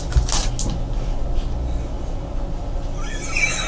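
A few light clicks from a hard plastic card holder being handled and turned over in the hands, with faint scattered ticks. Near the end comes a short breathy laugh.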